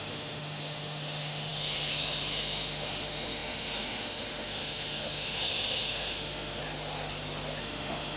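Steady electrical hum and hiss. A higher hiss swells and fades about every three to four seconds, and there is a single short click near the end.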